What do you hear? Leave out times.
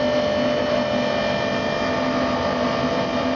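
Steady hum of industrial machinery running, many steady tones sounding together.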